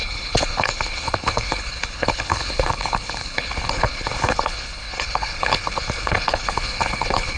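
Irregular clicks and taps, a few sharper than the rest, over a low rumble, with a faint steady high whine.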